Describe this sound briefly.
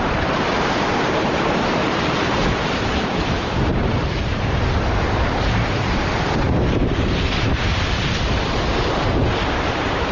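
Steady rush of whitewater river rapids, mixed with heavy wind buffeting on the microphone.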